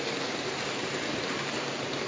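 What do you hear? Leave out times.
Märklin model train running on metal track.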